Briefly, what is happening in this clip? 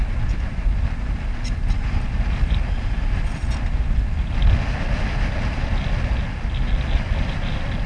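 Steady low rumble of wind on the microphone aboard a sailboat under way.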